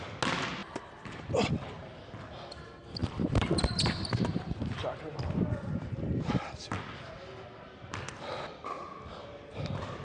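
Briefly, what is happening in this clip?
Basketball dribbled and bouncing on a hardwood gym floor during one-on-one play, in irregular sharp bounces.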